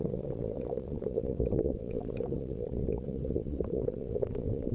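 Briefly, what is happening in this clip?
Thunderstorm: a continuous low rush of wind buffeting the microphone together with heavy rain, with many scattered drop ticks throughout.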